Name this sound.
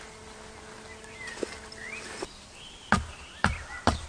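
knocking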